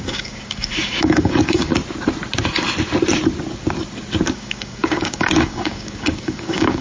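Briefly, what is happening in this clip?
Irregular small clicks, taps and rattles of an HO-scale Athearn model locomotive's motor and metal chassis parts being handled and fitted together, including the touches of a small screwdriver. A few louder clatters stand out.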